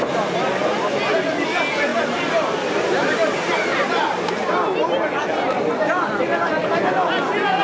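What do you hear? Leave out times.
Ringside boxing crowd: many spectators' voices overlapping in steady chatter and calls, no one voice standing out.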